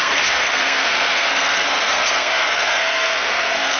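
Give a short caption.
Diesel engine of an LKT forestry skidder running as the machine drives off through mud, fading steadily as it moves away.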